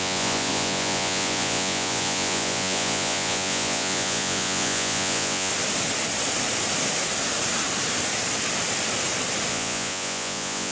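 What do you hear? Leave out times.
Waterfall's steady, loud rush of falling water.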